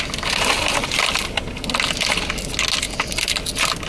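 Small plastic food packets crinkling with irregular short crackles as they are handled and worked open by hand.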